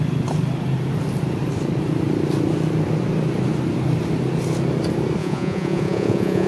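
A steady low engine drone, like a motor vehicle running nearby, swelling slightly after a couple of seconds. Faint short high chirps sound over it.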